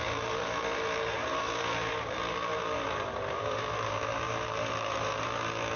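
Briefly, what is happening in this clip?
ATV engine revving hard under load in deep mud.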